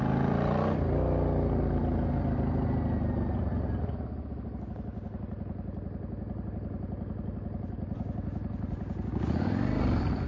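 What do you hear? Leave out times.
Yamaha V-Star XVS650's air-cooled V-twin running under a rider.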